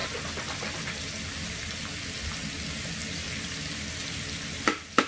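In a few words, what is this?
frying meat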